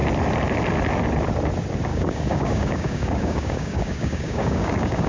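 Wind gusting over the microphone on the deck of a passenger ferry under way, over a steady low rumble of the ferry's engine and water rushing past the hull.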